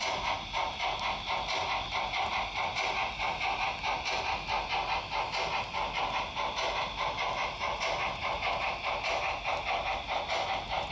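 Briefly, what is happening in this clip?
Sound decoder of a Trix Br 44 HO-scale model steam locomotive playing a steady, rhythmic three-cylinder chuff as the engine hauls a freight train, with model freight wagons rolling on the track.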